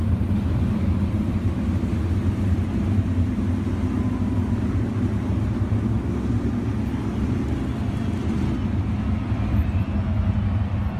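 A pack of 410 winged sprint cars, methanol-burning V8s, racing around a dirt oval: a loud, steady, deep engine sound from the cars going round at speed.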